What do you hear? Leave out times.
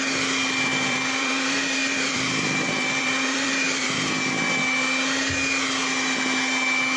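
Electric hand mixer running steadily, its beaters churning cake batter in a plastic bowl: a constant motor whine.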